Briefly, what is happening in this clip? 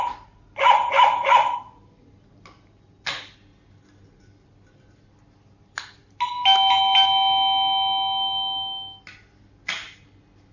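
Wireless doorbell receiver chiming as transmitter buttons are pressed while it is being paired.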